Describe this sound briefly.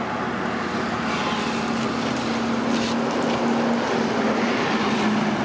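Motorcycle engine running steadily amid passing road traffic on a highway.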